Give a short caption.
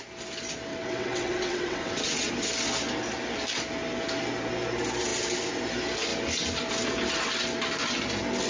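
Upright bagless vacuum cleaner running over carpet with a steady motor whine, while small debris is sucked up in many sharp, irregular clicks and crunches.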